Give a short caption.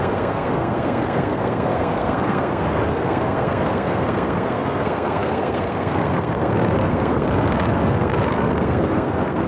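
Steady, loud wind rush buffeting the microphone of a phone carried on a moving vehicle, mixed with the vehicle's road noise.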